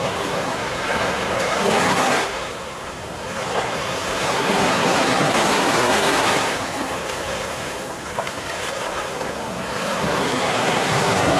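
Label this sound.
ocean waves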